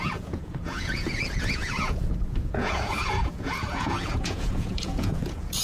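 Wild geese honking in the distance, faint wavering calls coming and going, with a short loud rustling burst of noise near the end.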